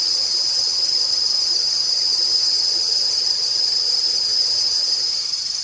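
Steady, high-pitched chorus of crickets, an unbroken continuous trill.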